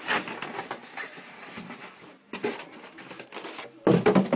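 Styrofoam packaging and plastic wrap being handled around a large subwoofer: irregular rustling, rubbing and creaking of foam and plastic, with a louder burst about three and a half seconds in.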